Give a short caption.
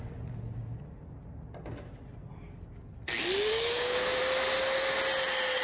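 Abrasive chop saw cutting through a Damascus steel knife blade, its pitch falling as it winds down.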